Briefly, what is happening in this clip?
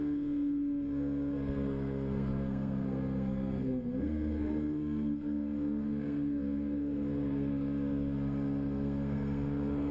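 2008 Kawasaki Ninja 250R's parallel-twin engine running hard at high revs, heard on board with wind rush.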